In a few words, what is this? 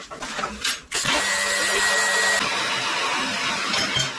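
TIG welding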